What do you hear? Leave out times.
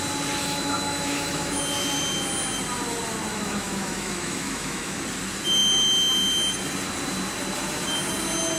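HN1300R film inspection rewinder running.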